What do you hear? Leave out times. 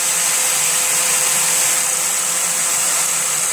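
Corded angle grinder with a sanding disc running at a steady pitch, grinding down a hot-glue patch on a plastic lawn tractor hood.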